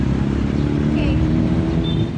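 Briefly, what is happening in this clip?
A motor vehicle's engine running close by.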